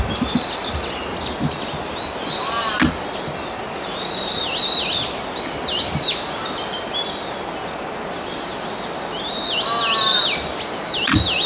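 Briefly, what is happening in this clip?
Songbirds singing repeated short, arching phrases over a faint steady background hiss, with a few sharp knocks.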